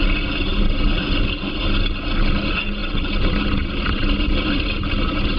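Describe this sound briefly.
New Holland tractor's diesel engine running steadily under load while it pulls a tillage implement through the soil, heard from the implement behind the tractor, with a constant low hum.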